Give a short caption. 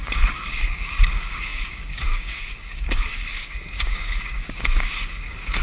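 Cross-country skis sliding on packed snow during a downhill run.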